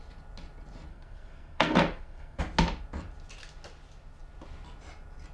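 Plastic one-handed quick-release bar clamps being handled on a plywood box: a short scraping rattle, then a quick run of sharp clicks and a few lighter ones.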